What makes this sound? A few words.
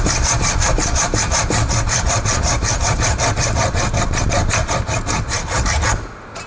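hacksaw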